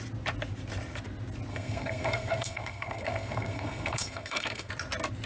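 Small hand-cranked die-cutting machine being cranked, its rollers drawing a die-cutting plate sandwich through with a mechanical grinding and scattered clicks, a few sharper clicks in the second half.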